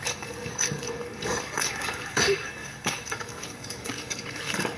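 Kick scooter with Bones Reds bearings rolling fast along a concrete path and passing close by, its wheels clicking over the surface, with one sharp knock about two and a half seconds in.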